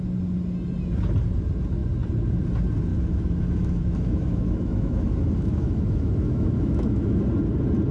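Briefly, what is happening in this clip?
Inside the cabin of a Boeing 737-700 on its landing roll: a loud, steady rumble of the CFM56 engines and runway noise.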